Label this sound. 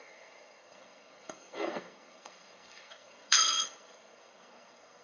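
spoon and mug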